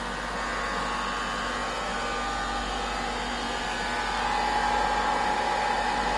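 Hot-air blower and cooling fans of a ZM-R5860C BGA rework station running steadily while it heats a chip on a decoder board. A steady whine grows louder about four seconds in.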